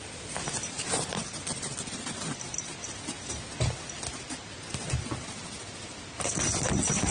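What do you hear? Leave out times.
A cat brushing and bumping right against the phone's microphone and shifting on a cloth blanket.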